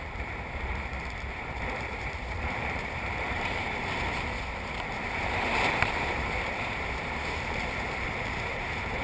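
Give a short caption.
Skis sliding and scraping over packed snow with wind rumbling on the microphone of a body-mounted camera, getting steadily louder as the skier picks up speed.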